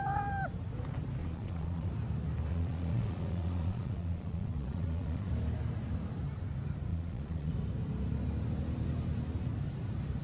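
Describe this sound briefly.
Steady low wind rumble on the microphone.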